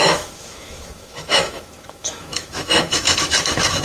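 Close, rasping scrapes and rubbing: one at the start, another about one and a half seconds in, then a quick run of short strokes near the end.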